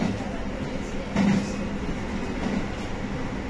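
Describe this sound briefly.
JR Hokkaido H100 DECMO diesel-electric railcar running along the line, heard inside its cab: a steady low hum from the drive with the running noise of the wheels.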